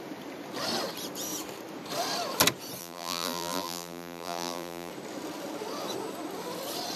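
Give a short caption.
Redcat Gen8 RC rock crawler's electric motor and gearbox whining in short spurts that rise and fall in pitch with the throttle as it crawls over rocks.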